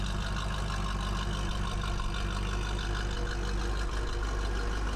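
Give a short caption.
Car engine running steadily at idle.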